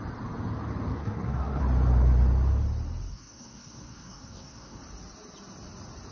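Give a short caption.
Insects droning steadily in the trees.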